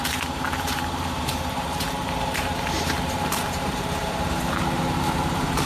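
Footsteps crunching on a gravel driveway, about one a second, over a steady engine hum that grows slightly louder.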